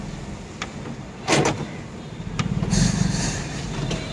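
Car cabin noise: a steady low rumble, with one sharp knock about one and a half seconds in and a louder rush of rumble and hiss about three seconds in.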